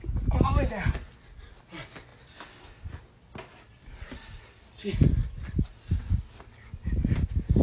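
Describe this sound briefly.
A man breathing hard and grunting in rough bursts through a set of burpees.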